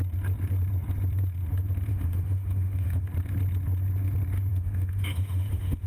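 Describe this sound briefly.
Steady low rumble of road vibration and wind, picked up by a GoPro Hero 2 clamped to a bicycle's seat post as the bike rolls over wet pavement, with a couple of brief knocks from bumps.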